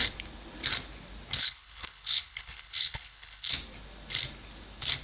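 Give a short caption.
Wooden pencil being turned in a small handheld plastic pencil sharpener.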